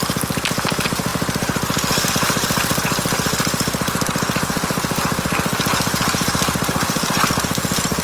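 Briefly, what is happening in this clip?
Small gas engine of the water pump feeding a high banker running steadily, with water rushing through the sluice and a few sharp clicks now and then.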